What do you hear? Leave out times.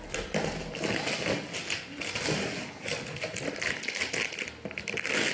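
Packing tape being picked at and peeled from a cardboard parcel, with the box handled: an irregular run of crackling, scratching and tearing.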